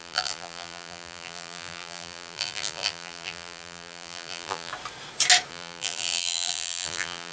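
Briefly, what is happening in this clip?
Light metallic clicks and clinks of a hex key working the cap head screws while the bull gear is fitted into the Atlas 7B shaper's cast-iron main casting.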